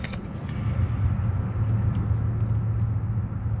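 A steady low mechanical hum, with a single sharp click just after the start.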